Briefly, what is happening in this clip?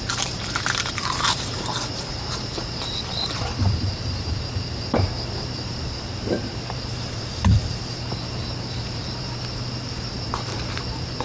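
Steady, high-pitched chirring of an insect chorus. Over it come a few scattered clicks and light knocks.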